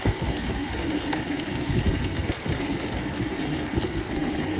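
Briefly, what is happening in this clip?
Thunderstorm.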